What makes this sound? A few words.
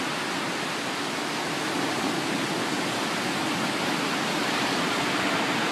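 car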